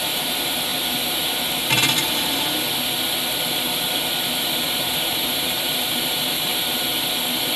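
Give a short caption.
TIG welding arc burning on thin stainless steel.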